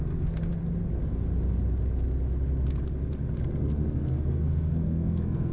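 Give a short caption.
Steady low rumble of diesel engine and road noise heard from inside a Mitsubishi Fuso Aero Ace coach under way, with scattered light clicks through the first two-thirds.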